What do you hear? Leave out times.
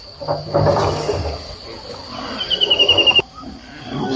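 Farmyard of pigs and goats: scattered animal grunts and calls.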